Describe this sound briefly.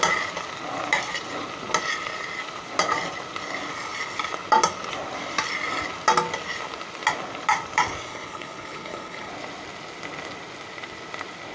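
Diced onions sizzling in a stainless steel pot as they are stirred, with irregular clicks and knocks of the stirring utensil against the pot.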